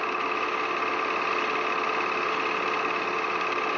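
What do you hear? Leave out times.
Steady mechanical running noise from a small motor, with a high whine over it, unchanging in level and pitch throughout.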